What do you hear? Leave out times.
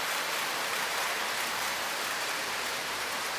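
Model trains running on metal track.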